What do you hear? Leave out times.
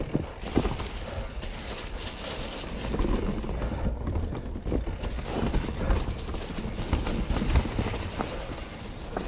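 Mountain bike clattering over rocks and roots, with tyres, chain and frame knocking irregularly over a steady low rumble.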